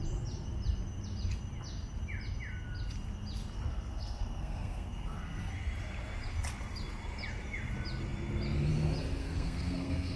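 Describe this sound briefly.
Birds calling in tropical park greenery.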